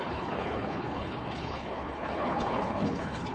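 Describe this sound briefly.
Heavy truck's diesel engine idling steadily.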